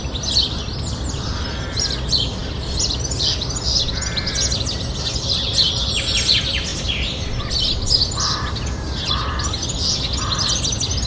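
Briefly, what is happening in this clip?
Many wild birds singing and chirping together, a dense chorus of short high chirps and trills.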